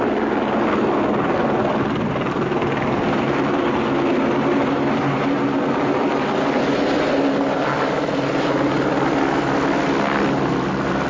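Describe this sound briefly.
Airbus H125 (AS350 Écureuil) single-turbine helicopter hovering close by, its main rotor and tail rotor running steadily with an even, pitched rotor beat.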